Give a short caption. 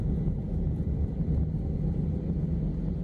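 McDonnell Douglas MD-88 heard from the cabin on its takeoff roll: the rear-mounted Pratt & Whitney JT8D turbofans at takeoff power, a loud steady low drone with a held hum, over the rumble of the wheels on the runway.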